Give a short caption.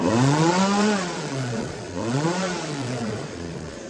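Partner 350 two-stroke chainsaw running, its throttle blipped again and again.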